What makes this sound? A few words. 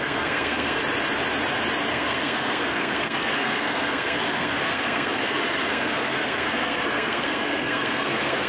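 bus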